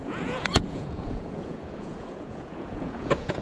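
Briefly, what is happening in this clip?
Sea waves washing against a rocky shore.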